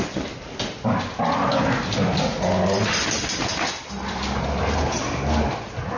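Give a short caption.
Several large dogs play-fighting, with whining and growling vocalisations and scuffling clicks on the hard floor.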